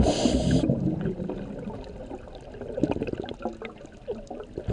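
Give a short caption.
Scuba diver breathing through a regulator underwater.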